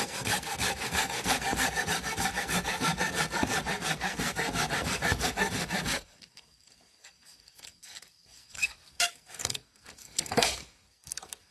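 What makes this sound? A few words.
hand saw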